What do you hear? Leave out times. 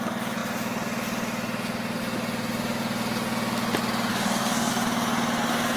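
Generator engine running steadily at constant speed, an even low hum.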